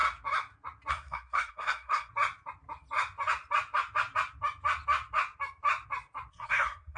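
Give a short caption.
Otters chirping.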